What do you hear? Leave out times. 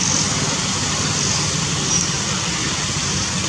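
Steady low outdoor rumble.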